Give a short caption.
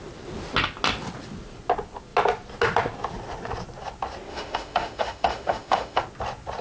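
Hand screwdriver turning out small screws from the plastic roller end caps of a Gtech AirRam vacuum.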